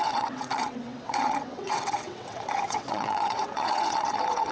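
Iced tea slurped through a straw from a plastic cup, a rattling gurgle of air and liquid in about six pulls, the longest near the end, as the cup is sucked nearly dry.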